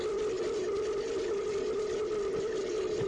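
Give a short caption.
Beijing opera stage accompaniment held as a steady, unbroken din: a sustained ringing tone with a dense wash of higher noise above it and no clear beat.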